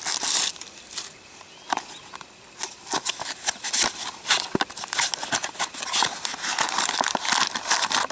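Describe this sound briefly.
Cardboard condom box being torn and pulled open by gloved hands.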